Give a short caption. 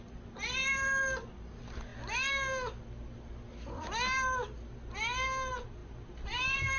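A domestic cat meowing over and over.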